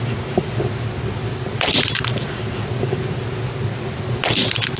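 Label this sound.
rifle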